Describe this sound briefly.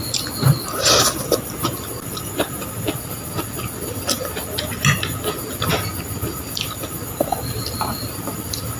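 Close-up eating sounds of chow mein noodles: quiet chewing, with scattered light clicks of a metal fork and spoon against a plate.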